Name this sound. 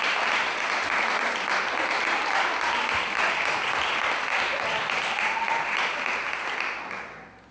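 applause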